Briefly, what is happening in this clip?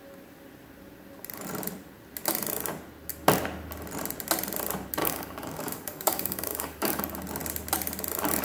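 Setting sliders of a de Colmar arithmometer being pushed along their brass slots, giving a run of small, irregular metallic clicks as each slider steps through its positions. The sliders are being set to 9 to check that they run without too much drag.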